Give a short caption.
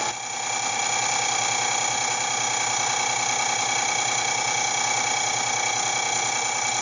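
Diesel fuel injection pump test bench running with a pump under test that feeds fuel into graduated measuring cylinders: a steady machine whine made of several steady tones.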